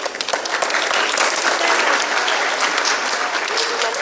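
Audience applauding. A few scattered claps build within the first second into steady clapping.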